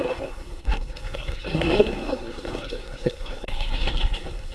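Muffled gurgling and sloshing of river water heard underwater, swelling about two seconds in.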